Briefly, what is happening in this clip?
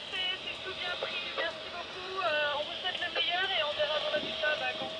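A voice coming over a VHF marine radio's speaker, thin and hissy, with a faint steady tone beneath it; it is the other boat's reply.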